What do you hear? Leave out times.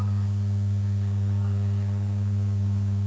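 Steady low electrical mains hum, unchanging in level, with a faint steady high-pitched whine above it.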